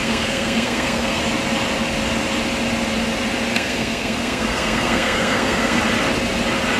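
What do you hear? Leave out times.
Fadal VMC 15-XT vertical machining center running under power: a steady electrical hum with a constant tone. A faint whine rises and falls in places as the table axes are jogged from the control's handwheel.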